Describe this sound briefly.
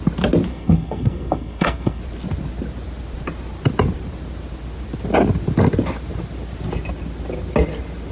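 Scattered light clicks, taps and rustles of handling at a table, beginning as a rock is lowered into a glass beaker of hydrogen peroxide.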